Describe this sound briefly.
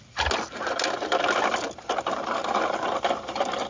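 Plastic toy garbage trucks being worked by hand: clicks and clatter of their lift arms and small plastic bins, with several short stretches of rattling mechanical noise.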